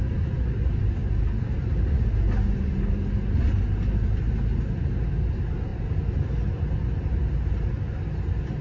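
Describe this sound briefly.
City bus driving: a steady low engine and road rumble, with a low engine hum that comes and goes in stretches.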